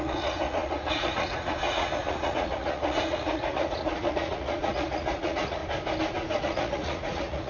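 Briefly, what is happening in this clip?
Narrow-gauge steam train running past, its wheels clicking steadily over the rail joints and growing louder as it nears.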